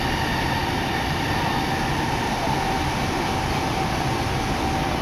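Subway train running between stations, heard from inside the passenger car: a steady low rumble of the wheels on the rails with a thin, steady whine above it.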